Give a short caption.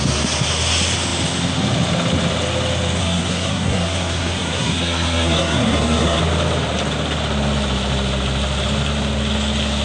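Diesel engine of a JCB 426Z wheel loader running and revving under load, its pitch rising and falling as the machine works.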